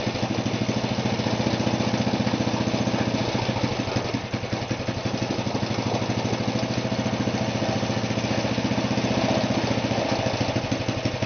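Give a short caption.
Freshly rebuilt Briggs & Stratton 5 hp single-cylinder engine running steadily on its first start after the rebuild.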